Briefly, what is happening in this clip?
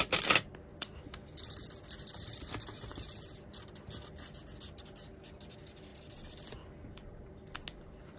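Marker tip scratching across paper in several short spells of scribbling as an area is coloured in.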